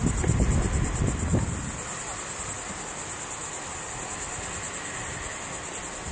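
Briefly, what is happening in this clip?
Insects buzzing in a steady, high-pitched, unbroken drone.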